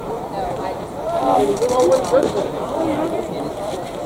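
A single sharp pop about two and a half seconds in, a pitched baseball smacking into the catcher's leather mitt, over faint crowd chatter.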